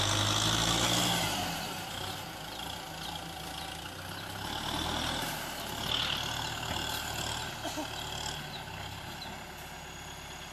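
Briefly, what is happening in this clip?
Kubota M6040SU tractor's diesel engine running as the tractor pushes sand with its front blade.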